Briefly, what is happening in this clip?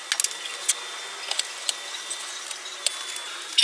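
Hand file rasping on steel clamped in a bench vise, in several bouts of strokes, with small metal clicks and knocks between the bouts as the part is handled in the vise.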